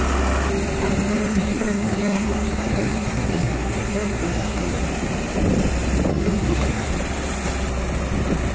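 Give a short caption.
Diesel engines of a Doosan wheeled excavator and a Belarus tractor running, with the engine note shifting as the excavator works.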